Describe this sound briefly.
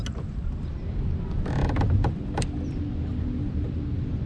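Knocks and clicks from handling fishing gear in a plastic fishing kayak over a steady low rumble.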